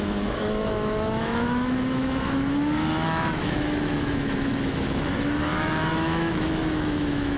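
Superbike engine running at cruising revs while riding, its note rising gently a second or so in and then wavering up and down with the throttle, over steady wind rush.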